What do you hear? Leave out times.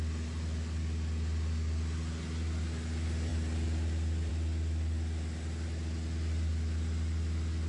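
Van's RV-4 light aircraft's piston engine and propeller running steadily in flight, heard from inside the cockpit.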